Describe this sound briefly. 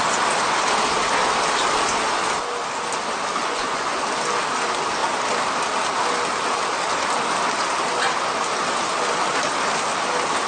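Steady heavy rain falling, an even hiss with scattered sharp ticks of single drops.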